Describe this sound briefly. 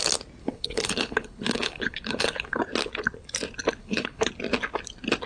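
Close-miked biting and chewing of chocolate-coated ice cream bars, the hard chocolate shell cracking and crunching in quick clusters of sharp crackles.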